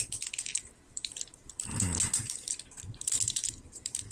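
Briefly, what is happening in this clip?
Hard plastic parts and joints of a Transformers War for Cybertron Optimus Prime action figure clicking in quick, irregular clusters as it is twisted and folded by hand during transformation.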